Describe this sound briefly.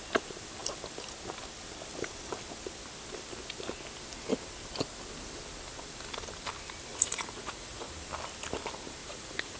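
A person chewing a mouthful of rice noodles, with faint, scattered wet mouth clicks and smacks.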